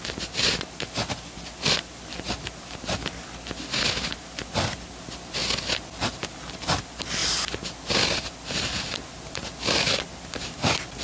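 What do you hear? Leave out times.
Pen tip writing Chinese characters on paper: an irregular run of short scratching strokes and light ticks as each stroke is drawn, faint and close up.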